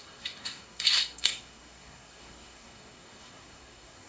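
A few short, crisp clicks and scrapes from handling a small glass dropper bottle of vanilla over a blender jar, then a single dull knock near the end.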